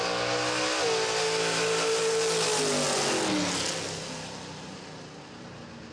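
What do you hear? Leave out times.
Vintage gasser drag cars making full-throttle passes: the engines' pitch climbs through each gear and drops back at every shift as the cars pull away down the strip. There are two runs.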